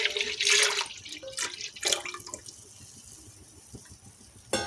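Milk pouring from a container into a nonstick pot, splashing at first, then trailing off into a few drips about one and a half seconds in. A brief ringing sound comes near the end.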